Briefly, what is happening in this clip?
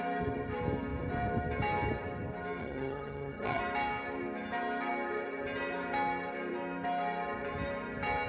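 Four swinging church bells, tuned to C, B-flat, A-flat and F, ringing together in a full peal, their strikes overlapping steadily.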